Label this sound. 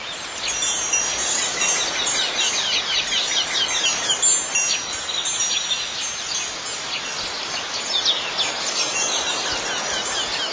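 wind chime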